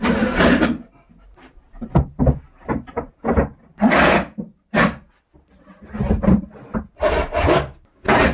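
Cordless driver sinking screws into plywood in short half-second bursts, between sharp knocks and scrapes of the plywood panels being handled.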